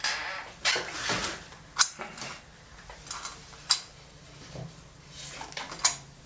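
Handling noise of hands working plasticine clay onto a wire horse armature on a wooden base: rustling scrapes in the first second and a half, then a few sharp taps about two, four and six seconds in.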